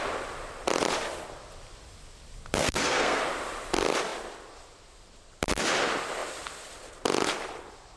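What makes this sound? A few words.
firework cake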